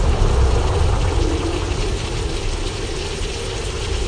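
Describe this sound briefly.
Simulated thunderstorm: a steady rain-like hiss over a low, continuous thunder rumble.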